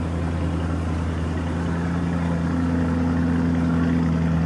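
Vehicle engine running steadily: a low, even hum that swells slightly about three to four seconds in.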